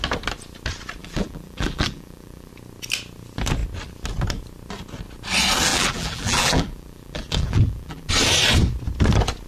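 Stiletto knife blade slicing through a paper flyer in a paper-sharpness test: two slicing passes, the first over a second long, the second shorter and louder, after some light paper rustling and handling clicks.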